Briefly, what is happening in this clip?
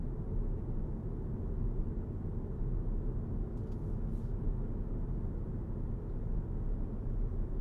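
BMW X1 xDrive20d's 2.0-litre four-cylinder diesel car on the move, a steady low rumble of engine and road noise.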